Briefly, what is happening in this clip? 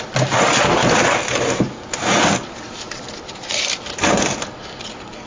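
An electric motor and a gear reducer being handled and shifted about on a metal workbench: scattered clicks and knocks with several scraping, clattering bursts.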